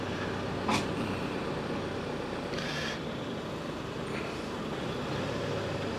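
A motorhome's engine idling steadily, heard from inside the cab while queued in slow traffic. A sharp click comes about a second in, and a short hiss about two and a half seconds in.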